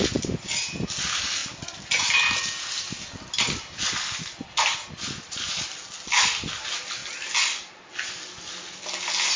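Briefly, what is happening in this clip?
Dry-roasted whole spices (seeds, dried red chillies, bay leaves) rattling and clattering in irregular bursts as they are scraped off a plate into a small stainless steel mixer-grinder jar.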